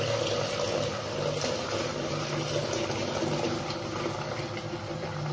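Lukewarm milk poured in a thin, steady stream from a height into an unglazed clay pot, splashing and frothing as the pot fills.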